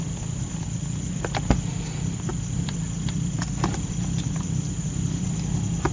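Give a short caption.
Box-cutter blade drawing slowly through a rubbery plastic floor liner, heard as faint scattered ticks and scrapes over a steady low hum.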